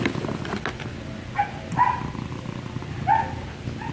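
Two sharp clicks in the first second, then three short, faint cat chirps.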